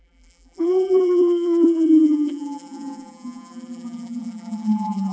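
One long howl starting about half a second in, falling slowly and steadily in pitch for over five seconds, over a steady high crackling hiss.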